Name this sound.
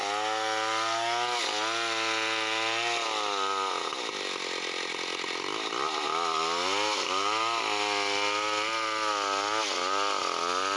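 chainsaw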